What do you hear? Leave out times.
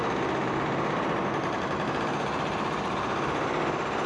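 Demolition machinery running: a steady engine drone mixed with fast, dense rattling.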